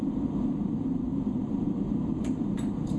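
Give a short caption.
Steady low mechanical rumble of shop background noise.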